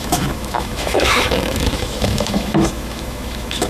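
Hands sliding over a hardcover picture book and opening its cover, with small rubs, taps and rustles and one sharper knock nearly three seconds in.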